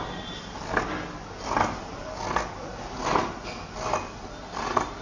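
Scissors cutting through folded cloth, seven snips at a steady pace of a little more than one a second.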